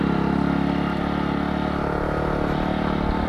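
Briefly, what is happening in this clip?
Small motorcycle engine running under way, heard from the rider's seat.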